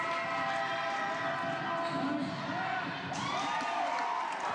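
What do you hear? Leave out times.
Basketball game sound in a gym: the ball bouncing on the hardwood floor, sneakers squeaking in short chirps, and a crowd and players' voices throughout.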